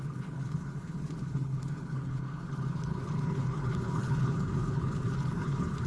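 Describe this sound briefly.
Pit Boss pellet smoker running with a steady low mechanical hum from its fan.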